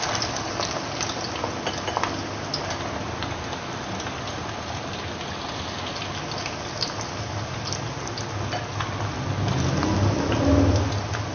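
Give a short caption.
Batter-coated chicken pieces deep-frying in hot oil: a faint, steady sizzle with scattered crackles and pops.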